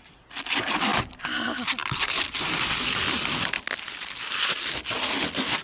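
Thin protective plastic film being peeled off the lid of a new roof vent fan: crinkling and tearing plastic, a few crackles at first, then near-continuous crackling through the middle that falls away near the end.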